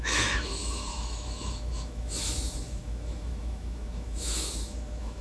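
A person drawing in air at a teacup three times, about two seconds apart: short, faint, airy inhales as the tea is smelled and sipped.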